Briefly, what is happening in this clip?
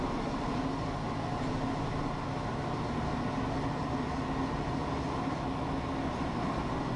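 Diesel railcar of the Shigaraki Kohgen Railway running along the line: steady engine hum and wheel noise on the rails.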